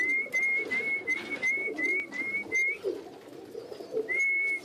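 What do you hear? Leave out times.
Domestic pigeons cooing in a loft, with a continuous low murmur of coos throughout.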